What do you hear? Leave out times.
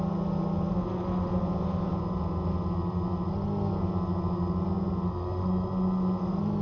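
Blade 350 QX3 quadcopter's four brushless motors and propellers humming steadily in flight, heard from the GoPro camera mounted on the drone itself. The pitch wavers slightly as the motors adjust speed.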